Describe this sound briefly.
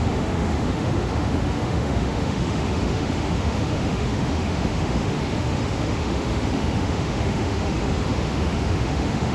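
Rushing whitewater of the Athirappilly Falls cascading over broad rock ledges, a steady, even noise.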